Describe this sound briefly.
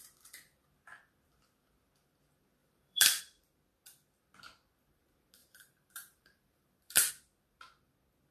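Cooked king crab shell cracking as it is broken apart by hand.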